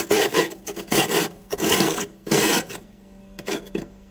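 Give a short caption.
Metal spoon scraping thick frost off a freezer wall.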